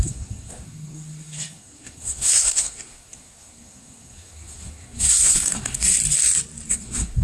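Dry fallen leaves crunching and crackling underfoot: one step about two and a half seconds in, then a cluster of louder steps later on, with a quiet stretch between.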